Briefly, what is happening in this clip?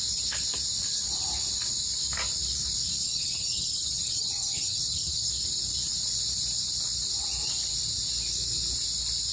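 A steady, unbroken high-pitched chorus of insects, with a few faint clicks.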